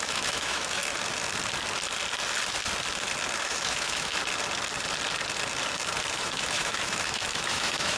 bij Bea
fietsend door het Haagse Bos